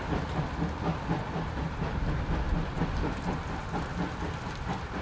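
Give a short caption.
A 1948 0-4-0 saddle-tank steam locomotive and its train running away along the line, the sound fading steadily as it draws off.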